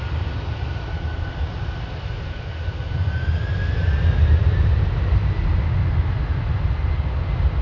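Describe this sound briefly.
Twin-engine widebody airliner's turbofan engines throttling up for the takeoff roll: a steady low rumble.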